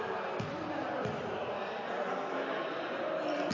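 A volleyball being struck during play in a gym, echoing in the hall: two light smacks about half a second in, then a loud smack just before the end. Players' chatter runs underneath.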